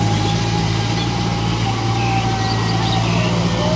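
Kubota M6040SU tractor's diesel engine running steadily while it pulls a rotary tiller through wet paddy mud, with a steady whine that drops slightly in pitch near the end.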